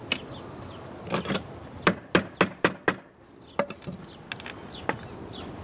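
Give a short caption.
Hammer driving 10-penny nails through a ridge vent into the nail holes of roof tiles, fastening the last course of tile.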